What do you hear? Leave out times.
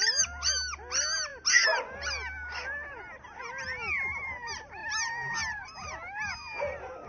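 A litter of young German Shepherd puppies whining and crying: many short, high cries that rise and fall, overlapping one after another.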